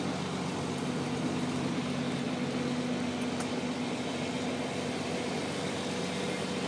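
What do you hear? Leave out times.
Heavy construction machinery's diesel engine running steadily with a low hum.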